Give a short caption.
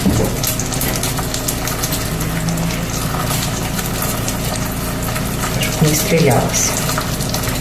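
Breaded zucchini frying in hot oil in a pan, with a steady sizzle and fine crackle.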